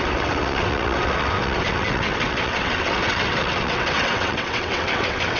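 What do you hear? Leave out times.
Excavator-mounted hydraulic breaker hammering rock in rapid, regular blows over the steady run of the excavators' diesel engines.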